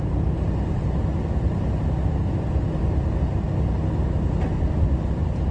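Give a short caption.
Steady engine and road noise inside a semi-truck's cab at highway speed.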